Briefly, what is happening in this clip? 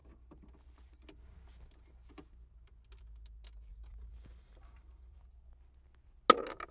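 Small clicks and taps of a Phillips screwdriver and loose screws being handled while the mounting screws of a car radio are backed out of the dashboard.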